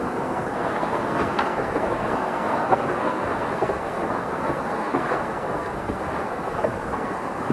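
Choppy inlet water lapping and slapping against a small skiff's hull, with wind on the microphone.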